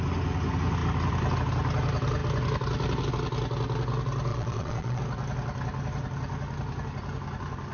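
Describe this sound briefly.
Engine of a race-built Chevy S-10 pickup, fuelled on E85, running steadily.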